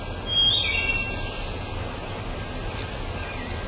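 A bird singing a short phrase of a few clear whistled notes, one of them rising, about half a second in and lasting about a second, over a steady low outdoor rumble.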